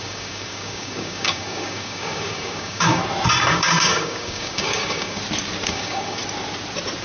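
Light clicks and small metallic taps from soldering tools being handled at the workbench, with a cluster of louder taps about two and a half to three and a half seconds in as the soldering iron is lifted away, then a few faint ticks.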